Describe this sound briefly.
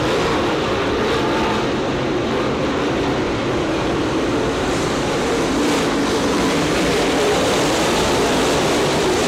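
A field of dirt late model race cars racing around a dirt oval, their V8 engines making a loud, continuous drone whose pitch wavers as the cars pass.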